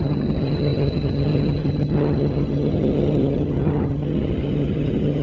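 Airflow buffeting the camera microphone during a paraglider flight: a loud, steady low rumble of rushing wind.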